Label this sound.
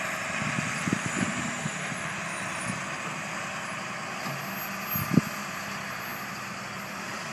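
construction machinery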